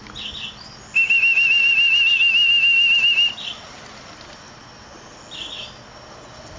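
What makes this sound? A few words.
whistle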